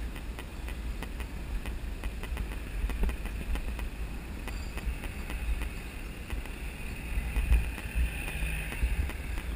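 Bicycle rolling along a concrete road, with a steady low wind rumble on the camera microphone and many light clicks and ticks.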